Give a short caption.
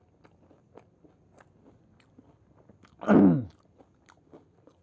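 Close-miked chewing of pani puri: the crisp puri shells crunching.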